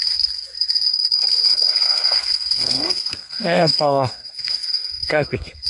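A hooked fish splashing at the water's surface as it is pulled in through the shallows and up the bank, over a steady high-pitched drone of insects.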